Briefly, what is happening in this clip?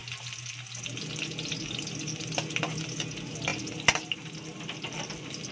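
Chopped onions sizzling steadily in hot oil in a wok, with a metal spatula scraping and clicking against the pan as they are stirred.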